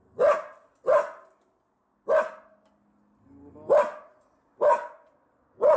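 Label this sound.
dog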